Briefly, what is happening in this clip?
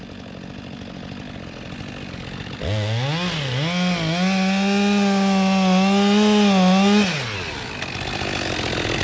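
Gasoline chainsaw bucking a large log on the ground.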